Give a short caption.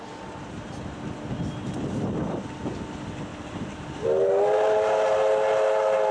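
Victorian Railways K class steam locomotives working a train past at close range.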